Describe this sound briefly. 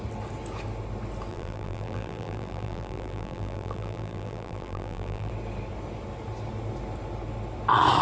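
A man eating and drinking.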